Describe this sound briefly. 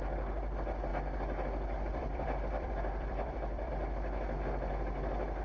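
Rally car engine idling steadily, heard from inside the caged cabin while the car stands still.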